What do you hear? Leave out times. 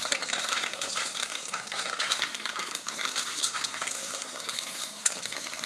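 A child's bicycle with training wheels rolling on rough pavement: a steady crackly rattle from the tyres and small training wheels, dotted with irregular little ticks.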